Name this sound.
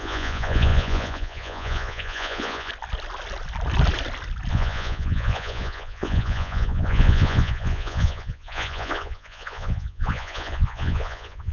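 wind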